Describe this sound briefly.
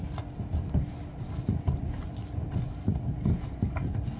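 Hands tossing and rolling asparagus spears in a glass baking dish: soft, irregular knocks and taps of spears and fingers against the glass.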